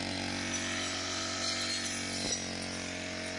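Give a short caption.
Brush cutter fitted with a 12-inch circular saw blade, its small engine running steadily under load while cutting grass.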